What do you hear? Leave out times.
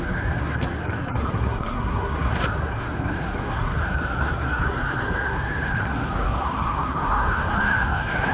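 Emergency vehicle siren wailing.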